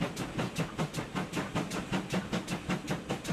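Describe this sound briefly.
GWR 4200 Class 2-8-0T tank engine no. 4247 working hard up a gradient, heard from the coach behind: a rapid, even beat of exhaust chuffs over the clatter of the wheels.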